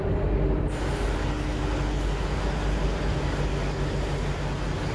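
Water taxi's engines running steadily, a low rumble with a faint hum that fades out about halfway through.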